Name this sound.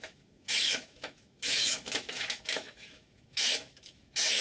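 knife cutting paper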